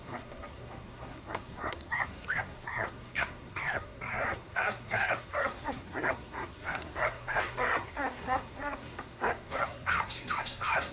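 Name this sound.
puppy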